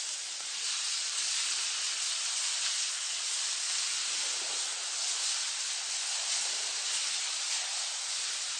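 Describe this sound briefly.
Skirt steak sizzling in cast iron skillets over an open log fire.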